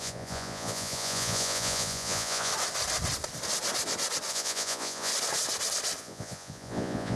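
Fast, repeated brushing and rubbing of a snowsuit as snow shaken down from a pine branch is brushed off, with scratchy strokes several times a second that stop about five and a half seconds in.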